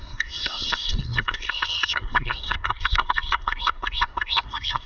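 Gulls squabbling right at the microphone: a rapid series of short, harsh, repeated calls, about five a second. Wind rumbles on the microphone, and there is a loud thump about a second in.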